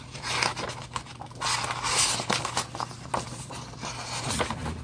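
Pages of a book handled and turned by hand: paper rustling with small taps and clicks, and one longer sweep of a page turning about two seconds in.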